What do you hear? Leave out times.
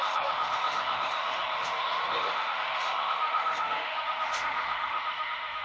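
HO-scale model diesel locomotive running along the track with tank cars in tow: a steady mid-pitched mechanical hum with a fast, fine ripple.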